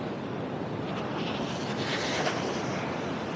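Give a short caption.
Ocean surf washing onto a sandy beach, a steady hiss.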